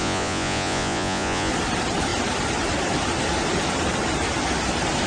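Torrent of muddy floodwater rushing past, a steady, unbroken noise of churning water.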